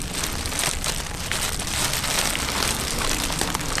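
Plastic trash bag and wadded newspaper crinkling and rustling as they are handled, in a run of irregular crackles.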